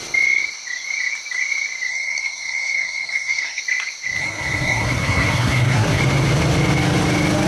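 Crickets chirping steadily in a high, pulsing trill. About halfway through, a low hum comes up under it and grows louder.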